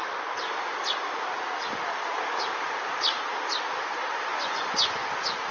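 Eurasian tree sparrow, a fledgling, giving short high chirps that fall in pitch, about two a second at an uneven pace, over a steady background hiss.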